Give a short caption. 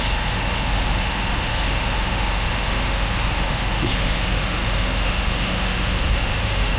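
Steady background hiss with a low hum, even in level, with no distinct knocks, drips or other events standing out.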